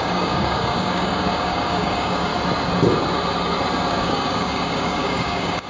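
Steam locomotive standing at a platform, giving off a loud, steady hiss of escaping steam, with one brief knock about halfway through. The hiss drops out for a moment near the end and then resumes.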